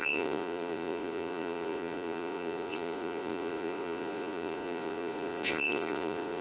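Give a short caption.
Cutting plotter humming steadily after power-on.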